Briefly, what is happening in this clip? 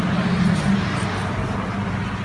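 A steady low engine hum.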